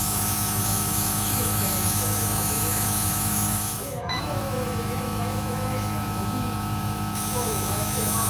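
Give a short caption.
Airbrush spraying colour onto a cookie through lace fabric: a steady hiss of air over the hum of its small compressor.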